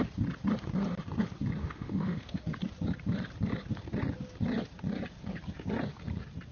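Dogs growling while playing tug-of-war over a toy, a continuous run of rapid, rough low pulses.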